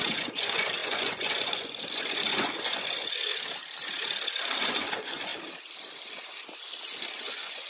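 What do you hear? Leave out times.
Wood lathe running while a hand-held turning tool cuts a spinning glued-up wooden cylinder, a continuous rough scraping with irregular rattles.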